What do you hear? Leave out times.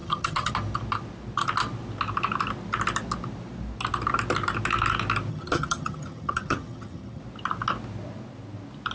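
Computer keyboard typing in bursts of rapid keystrokes with short pauses between them.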